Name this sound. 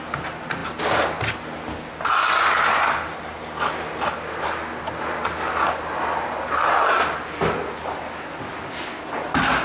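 trowel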